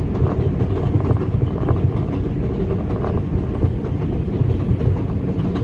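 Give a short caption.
R142 subway car running at speed on elevated track, heard from inside the car: a steady rumble with the wheels clicking irregularly over the rails.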